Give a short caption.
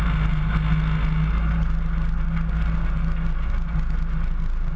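A 4x4's engine running steadily as it drives through snow, heard close up from the hood: an unchanging deep drone with no revving.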